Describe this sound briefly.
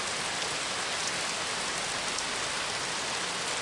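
Steady rain falling: an even hiss with scattered faint ticks of single drops.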